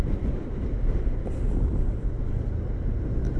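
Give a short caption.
Motor scooter engine pulling away.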